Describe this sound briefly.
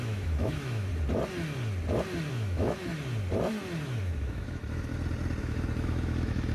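Honda CBR1000RR inline-four running through a Moriwaki aftermarket muffler.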